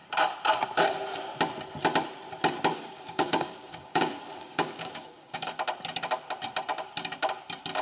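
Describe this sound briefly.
Fireworks explosions on a sped-up, reversed recording.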